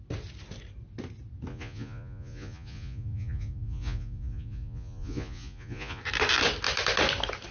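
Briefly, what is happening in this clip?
Hard plastic handling noise: VHS cassettes being lifted out of and set back into plastic clamshell cases. It comes in four bursts of clicks, scrapes and rattles, with quiet gaps between them.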